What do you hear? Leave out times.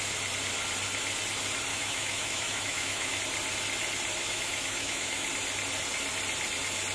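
Band sawmill running, a steady mechanical noise from the motor and blade.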